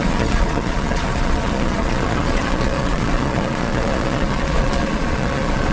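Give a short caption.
Kubota tractor running steadily under load while grading a gravel road, with a constant whine over the engine and a wash of noise.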